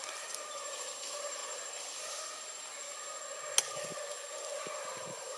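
Steady outdoor background hum with one sharp click about three and a half seconds in.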